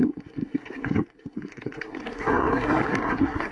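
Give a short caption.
Underwater camera audio: muffled, uneven rumbling and knocking of water moving against the camera housing.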